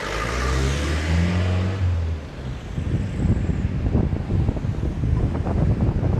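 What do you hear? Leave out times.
A car passes on the street.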